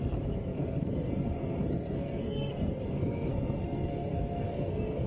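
Small motorboat running at speed across open water: a steady low roar of wind buffeting the microphone, mixed with engine and hull noise.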